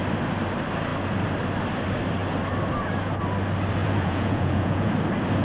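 Steady wind rumble on the microphone mixed with the wash of small waves breaking on the shore.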